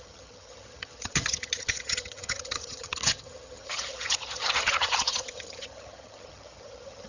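A run of sharp crackling, crunching clicks from about one to six seconds in, densest near the end of that stretch, over a faint steady hum.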